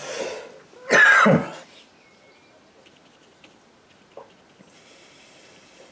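A man's single loud cough about half a second in, after a breath in.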